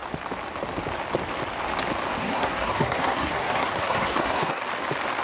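Steady rain falling: many small drop taps over an even hiss, growing slightly louder.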